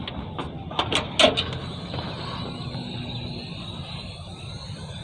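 The air-assisted bonnet of an Agri Master 1604 tractor being opened. A few sharp clicks and knocks about a second in as it is released, then a faint thin rising whine while it lifts.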